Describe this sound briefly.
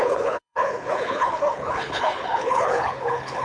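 Many dogs barking together, their calls overlapping continuously.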